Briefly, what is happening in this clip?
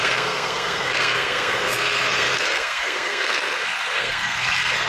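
Milling machine running during drilling into an aluminum block: a steady machine noise with a low hum.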